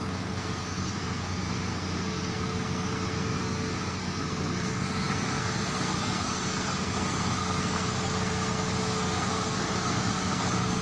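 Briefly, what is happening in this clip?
Heavy diesel engines of a wheel loader and MAN TGS 40.440 6x6 tractor units working hard under load as they haul a 95-tonne transformer up a steep grade. A steady deep drone with a higher whine over it grows slowly louder as the vehicles approach.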